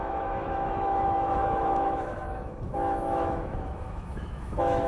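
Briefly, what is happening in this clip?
Union Pacific freight diesel locomotive's multi-chime air horn.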